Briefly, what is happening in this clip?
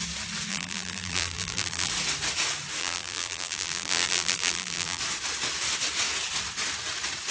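Clear plastic food glove crinkling and rustling as a gloved hand shapes a chicken-filled glutinous rice ball and rolls it in breadcrumbs.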